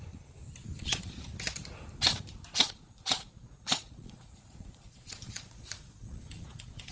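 Airsoft guns firing single shots: about six sharp pops roughly half a second apart, then fainter clicks near the end.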